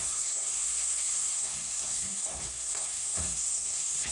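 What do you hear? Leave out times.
Beef with radish, onion, shiitake mushrooms and dried squash being stir-fried: a steady high sizzle, with frequent irregular clicks and scrapes of the stirring utensil against the pot.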